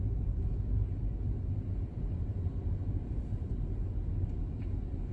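Car driving along a street, a steady low rumble of engine and road noise heard from inside the cabin.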